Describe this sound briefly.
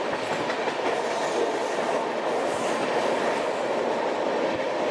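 Express passenger train running through curves, heard from an open doorway of one of its coaches: a steady rush of wheel and wind noise with occasional clacks over rail joints.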